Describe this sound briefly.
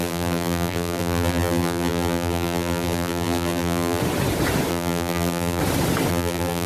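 Typhoon-force wind blowing in a steady rush, buffeting the microphone.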